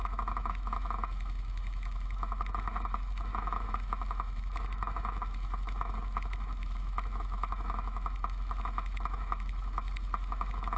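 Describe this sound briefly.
A four-wheeler's engine idling steadily: an even, unbroken low drone.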